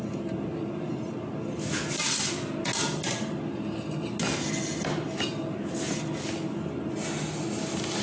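Stainless steel pot being lifted off a metal platter and set down, giving a few sharp metallic knocks and clanks between about one and a half and four and a half seconds in, the loudest just after the middle. A steady low hum runs underneath.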